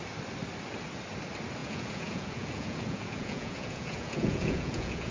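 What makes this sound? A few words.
rain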